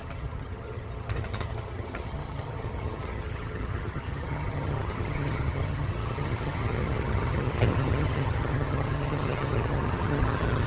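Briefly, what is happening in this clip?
Motor traffic on a city street.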